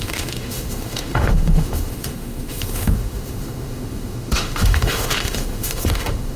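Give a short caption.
Block of gym chalk being crushed and crumbled, giving irregular dry crunches and crackles.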